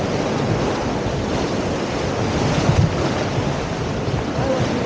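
Fast river water rushing and churning past the bow of an inflatable raft, a steady roar of whitewater, with wind buffeting the microphone in low thumps.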